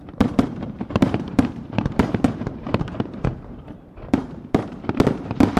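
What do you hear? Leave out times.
Aerial firework shells bursting in a dense, rapid run of sharp bangs.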